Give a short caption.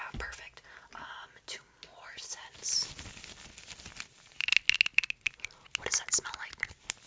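Close-up whispering with short pauses, mixed with occasional small clicks and taps as glass perfume bottles are handled in gloved hands.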